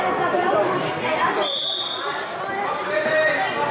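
Overlapping voices of people talking in a large hall, with a single short, steady, high whistle-like tone about halfway through.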